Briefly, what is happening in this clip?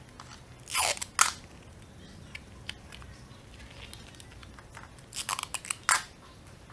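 Paper and clear sticky tape being handled and pressed by hand.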